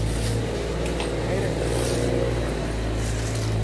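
An engine running steadily at a constant speed, a loud, even low drone.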